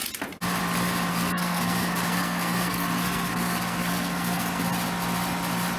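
A steady machine hum with a constant low tone, starting abruptly just under half a second in after a moment of rustling handling noise.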